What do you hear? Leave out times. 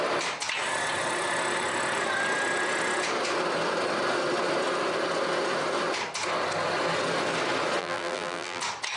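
Wrought iron twisting machine running steadily as it twists a bundle of square iron bars into a basket shape.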